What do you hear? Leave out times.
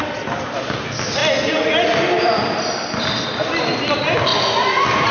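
Basketball bouncing on a hardwood gym floor, with indistinct voices, all echoing in a large hall.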